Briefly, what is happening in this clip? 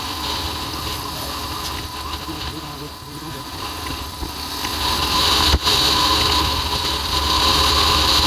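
Royal Enfield Himalayan's single-cylinder engine running while under way, mixed with wind noise on the camera's microphone.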